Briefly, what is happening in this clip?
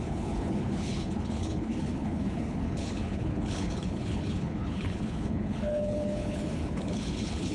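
Tyne and Wear Metro train running, heard from inside the carriage as a steady rumble of wheels and motors.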